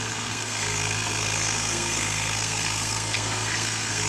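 Takeuchi TB135 mini excavator's diesel engine running steadily, with a single sharp click about three seconds in.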